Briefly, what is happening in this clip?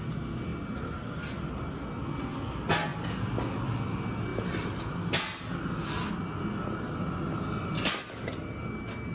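Steady workshop machine noise with five sharp knocks spread through it.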